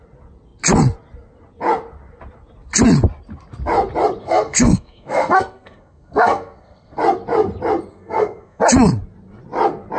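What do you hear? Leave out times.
Dog barking repeatedly: a run of short barks with four much louder ones among them.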